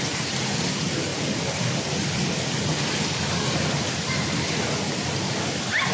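Steady hiss of water spilling over the pool edge into the slotted overflow gutter, an even rushing with no breaks.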